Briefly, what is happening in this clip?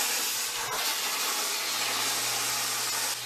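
CNC plasma torch cutting steel plate: a loud, steady hiss of the plasma arc and its air stream.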